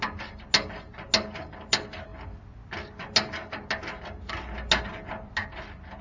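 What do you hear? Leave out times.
Socket ratchet clicking in quick runs as the 15 mm bolts on the rotary cutter's gearbox inspection cover are turned out, followed later by a few louder metal clanks.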